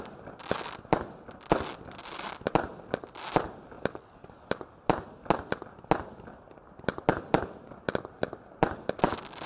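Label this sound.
firework cake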